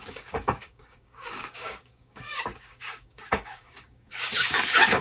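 A sheet of heavy 280 GSM high-gloss photo paper being folded over by hand into a card: several rubbing, scraping strokes with a few sharp clicks, the longest and loudest near the end.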